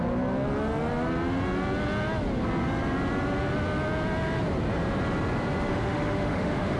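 Superbike engine accelerating hard through the gears. Its pitch climbs, drops sharply at an upshift about two seconds in, climbs again, dips at a second shift about four and a half seconds in, then holds high and nearly steady.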